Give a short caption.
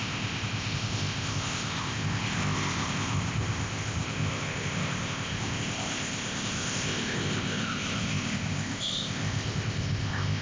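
Steady street traffic noise, a continuous low rumble of passing vehicles.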